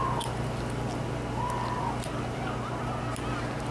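Small dissecting scissors snipping through a preserved frog's skin and muscle: three faint, sharp clicks spaced a second or more apart over a steady low hum.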